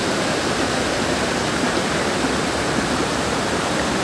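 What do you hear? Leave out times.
Water rushing over and between boulders in a rocky stream: a steady, even rush with no change in level.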